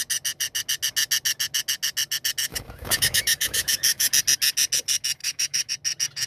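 A fast, even pulsing trill, about ten pulses a second, typical of a cricket or similar night insect, going on without a break. About two and a half seconds in, a brief low bump of handling noise.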